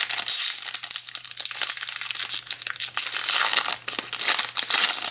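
Foil wrapper of a 2021 Topps baseball card pack crinkling and tearing as it is ripped open by hand, a dense, irregular crackle.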